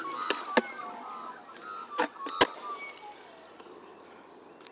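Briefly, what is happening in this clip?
Skateboard wheels rolling on concrete.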